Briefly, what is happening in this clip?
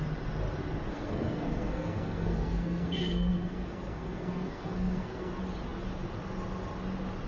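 City street traffic: motor vehicles running past on the road.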